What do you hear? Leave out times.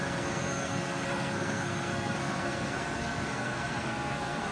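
Steady industrial machinery hum: several steady tones over an even hiss, unchanging throughout.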